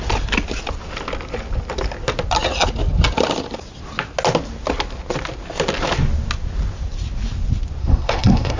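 Small gear being handled and packed into a clear plastic storage box: scattered clicks, knocks and rattles of plastic cases, batteries and cables against the box, with a sharper knock about four seconds in.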